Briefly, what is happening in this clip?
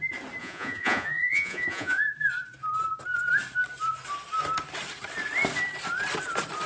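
A person whistling a wandering tune with short breaks, over scattered rustling and knocks of paper and card being handled.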